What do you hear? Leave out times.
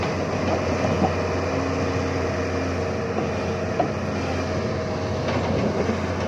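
Doosan crawler excavator running and working: a steady diesel engine note with hydraulic whine, broken by scattered clanks and knocks of the machine.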